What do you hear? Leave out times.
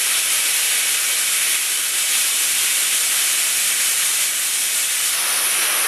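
Steady hiss of a machining centre as a NACHI starting drill, spinning at 2000 rpm, cuts V-grooves into a metal block.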